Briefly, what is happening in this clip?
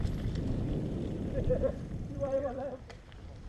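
Wind rushing over the microphone and the rumble and rattle of a downhill mountain bike rolling fast over a dirt and gravel trail.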